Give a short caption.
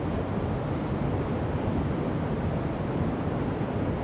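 Tenaya Creek flowing, a steady, full rush of water that holds an even level throughout.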